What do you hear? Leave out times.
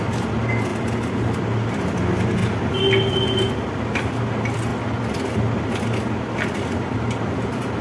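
Small kitchen knife cutting into bitter gourds and scraping out the seeds over a steel plate: faint scattered clicks and scrapes over a steady low hum.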